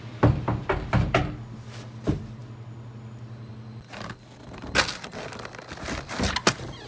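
A steady low hum, with a quick run of sharp knocks and thumps about half a second in, one more shortly after, and a second, rougher cluster of knocks and scraping noise in the second half.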